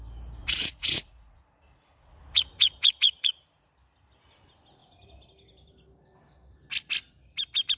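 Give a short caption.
Cucak jenggot (grey-cheeked bulbul) calling in loud bursts of rapid chattering notes.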